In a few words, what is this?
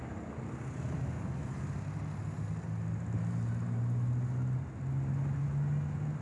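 bus engine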